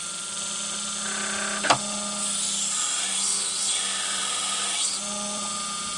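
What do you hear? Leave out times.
Belt grinder running while a knife blade made from old bearing steel, held in a bevel jig, is ground against the abrasive belt.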